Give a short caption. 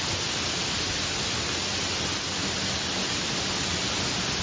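Heavy rain pouring steadily onto trees and broad banana leaves: a dense, even hiss that does not let up.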